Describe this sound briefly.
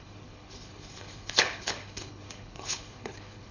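Tarot cards being shuffled by hand and laid down on a wooden table: a string of quick, irregular card snaps and taps.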